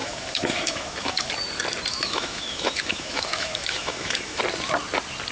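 Close-up chewing of a red ant egg dish, with wet mouth clicks and a spoon clinking and scraping in a ceramic bowl, heard as irregular short sharp clicks.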